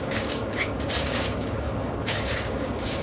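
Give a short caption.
Soft rustling and handling noises as a small container and paper are worked by hand, in short scratchy bursts several times over a low steady hum.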